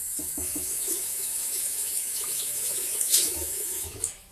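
Sink tap turned on and running water into the basin, starting suddenly and stopping near the end, with a couple of short knocks near the end.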